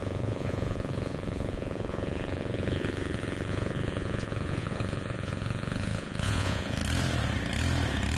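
An engine running steadily, then from about six and a half seconds in rising and falling in rhythmic surges, a little under two a second.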